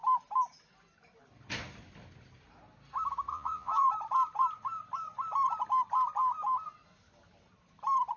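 Zebra dove (perkutut) singing its rapid run of short staccato coos: a brief phrase at the start, a long phrase of about four seconds from about three seconds in, and another brief phrase near the end. A single sharp thump comes just under two seconds in, and faint high chirps sound throughout.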